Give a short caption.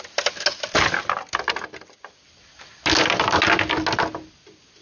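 Wood and bamboo being worked by hand: irregular sharp knocks and cracks.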